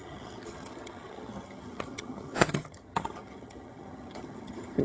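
A handful of sharp knocks and clunks as someone clambers into an old railway carriage, bunched in the middle, over a steady background hiss.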